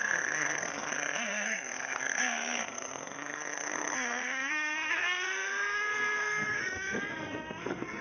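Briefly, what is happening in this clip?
HPI Savage XL nitro monster truck's K5.9 big-block engine running hard as the truck drives, its high-pitched whine rising and falling repeatedly with the throttle.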